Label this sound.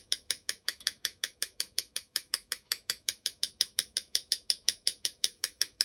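paintbrush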